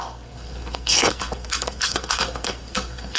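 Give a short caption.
A person biting into and chewing a hot Hot Pocket close to the microphone: an irregular run of short crunching and smacking noises.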